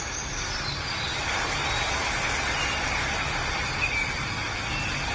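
Steady background noise: a low hum with a hiss over it, and a few faint, brief high chirps.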